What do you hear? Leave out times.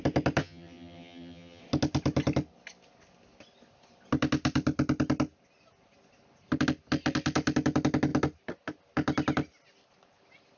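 Cordless impact driver hammering rapidly as it drives fasteners through a T1-11 wood siding panel into the wall.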